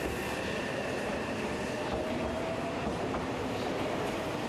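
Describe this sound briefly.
Meitetsu 2200 series electric train pulling out and accelerating past, its traction motors whining in tones that climb in steps, over steady wheel and rail noise as the cars go by.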